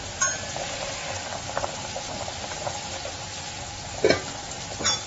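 Stainless steel pot lid lifted with a light clink, then winter melon soup bubbling faintly in the uncovered pot. A sharper knock about four seconds in, and a smaller one just after.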